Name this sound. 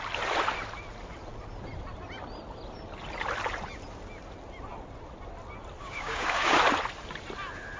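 ocean waves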